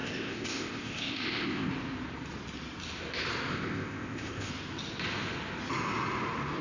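Church interior ambience: scattered sharp knocks and clicks that echo in the hall, about one every second or so, over a faint low hum.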